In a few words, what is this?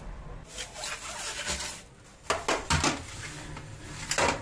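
plastic bag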